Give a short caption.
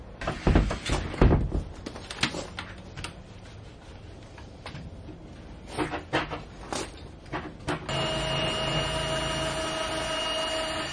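Scattered knocks and clicks of hand work.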